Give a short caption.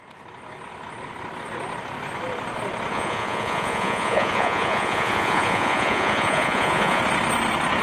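Fire engine driving past close by.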